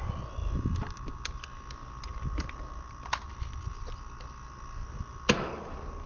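Handling noise as a clamp meter is readied and hung on a condenser's sheet-metal cabinet: scattered clicks and knocks, the loudest a little before the end. A low wind rumble and a steady high tone run underneath.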